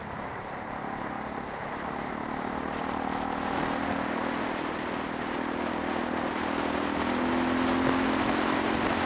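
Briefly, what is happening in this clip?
Suzuki DR350SE single-cylinder engine running on the road.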